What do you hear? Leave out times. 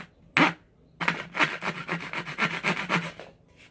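Small hand saw cutting through the dry shell of an apple gourd, scraping in short strokes.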